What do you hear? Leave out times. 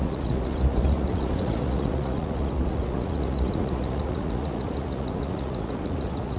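Outdoor ambience: a steady low rushing noise, with a fast, high, evenly pulsed chirping trill that runs in long stretches broken by short pauses.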